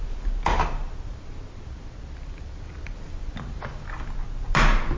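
Two sharp plastic clicks about four seconds apart, the second the louder, as a Nest Thermostat E is worked on and off its wall mounting base, with a few faint taps of handling between.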